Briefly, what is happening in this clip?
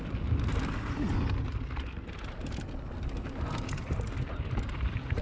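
Wind rumbling on the camera microphone as a mountain bike rolls fast down a loose gravel trail, with the tyres crunching over stones and many small clicks and rattles from the bike.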